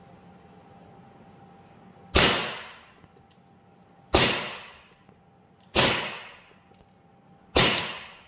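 Army Armament R601 Combat Master gas-blowback airsoft pistol firing five single shots at 0.25 g BBs, the first about two and a half seconds in and the rest one to two seconds apart. Each is a sharp crack that dies away over about half a second. After the fifth shot the magazine is empty and the slide locks back.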